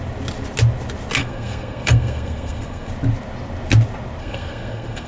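Trading cards and packs being handled, with about six sharp taps and knocks at uneven spacing, the loudest a little over one and a half seconds in.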